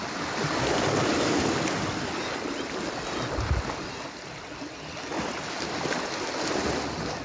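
Sea washing against the rocks, a steady rushing that swells and eases, with wind buffeting the microphone and one brief low thump about three and a half seconds in.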